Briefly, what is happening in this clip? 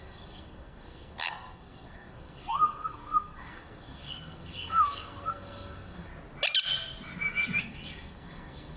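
Indian ringneck parrot calling: several loud, sharp screeches spread through, with quieter short warbling whistles in between.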